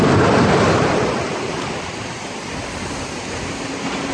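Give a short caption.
Road traffic passing on a wet road.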